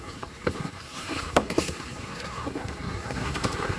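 Wind on the microphone and sea noise around a small fishing boat, with a few sharp knocks on deck as the net and freshly caught skipjack tuna are handled; the loudest knock comes about one and a half seconds in.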